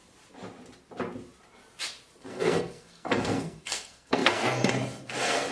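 The two halves of a PowerMate L-1 stair-climbing hand truck being slid apart in a series of short scraping pushes, a longer scrape near the end.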